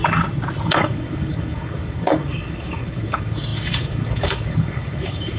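A cardboard hair-trimmer box and trimmer being handled: about four sharp knocks and clicks spread out, with a short rustle of packaging about three and a half seconds in.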